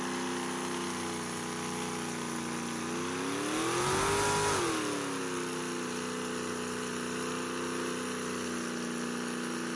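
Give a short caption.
A mud-bogging truck's engine held at high revs as its tyres spin in deep mud.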